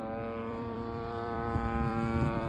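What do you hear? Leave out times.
Radio-controlled Pitts biplane model flying overhead, its engine and propeller running steadily.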